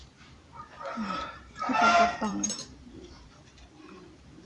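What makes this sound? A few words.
voice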